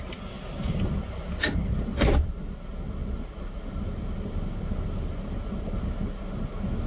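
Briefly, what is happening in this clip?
Chevrolet Trailblazer running with a steady low rumble.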